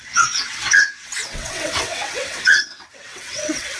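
A dog giving about four short, high-pitched whining yelps in quick succession while it is rinsed with a handheld shower in a bathtub, with faint running water underneath.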